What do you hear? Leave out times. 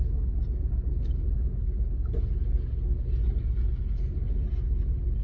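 Steady low rumble and hum of a car's engine idling, heard inside the closed cabin, with faint small clicks of chewing throughout.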